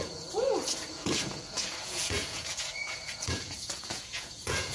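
An air volleyball being struck by hand four times in a rally, sharp smacks about a second apart, with a short shout near the start.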